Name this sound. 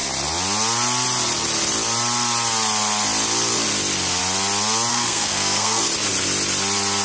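chainsaw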